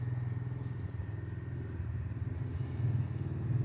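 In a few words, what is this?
motor vehicle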